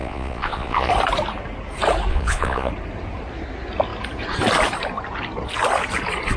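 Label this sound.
water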